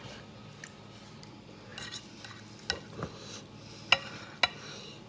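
A knife cutting through a roast leg of lamb on a plate. The blade scrapes and clicks sharply against the plate several times in the second half, loudest about four seconds in.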